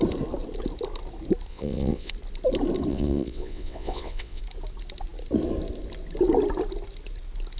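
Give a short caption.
Water heard from just below the surface: muffled, irregular sloshing and gurgling, rising and falling, with a few sharp knocks.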